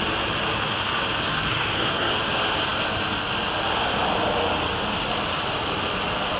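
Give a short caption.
Hubsan H502E quadcopter's small electric motors and propellers whining in flight.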